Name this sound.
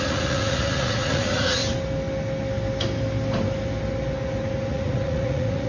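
machining center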